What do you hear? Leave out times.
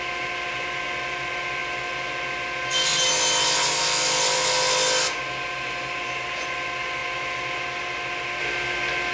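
Table saw running with a steady motor hum, making three rip cuts through wood.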